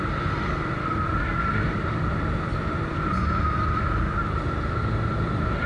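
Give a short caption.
Steady rumble of a vehicle riding along a street, with a steady mid-pitched whine over it.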